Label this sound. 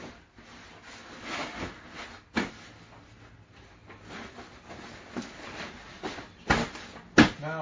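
fabric cover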